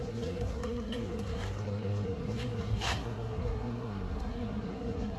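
Steady electrical hum of a wire-feed MIG welder switched on and ready, before any arc is struck. A few light clicks, and one sharper click about two and a half seconds in, come from the gun and workpiece being set in place.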